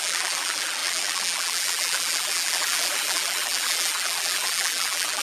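Hill burn cascading in white water down granite rock slabs, a steady rushing that cuts off abruptly near the end.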